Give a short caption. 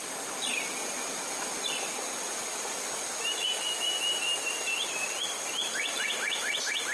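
Swamp woodland ambience.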